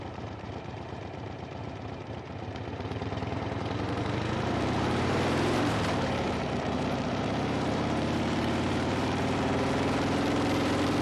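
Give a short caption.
Motor vehicle engine running steadily.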